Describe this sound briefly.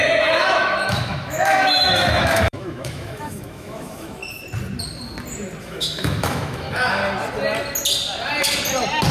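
Volleyball rally in a reverberant gymnasium: sharp smacks of the ball being served, set and hit, echoing off the walls, mixed with players' calls and spectators' shouts.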